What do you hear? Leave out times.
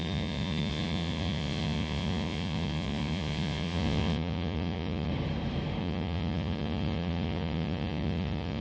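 Claas Jaguar 980 self-propelled forage harvester chopping maize for silage: its engine and cutterhead run loud and steady under a high-pitched whine.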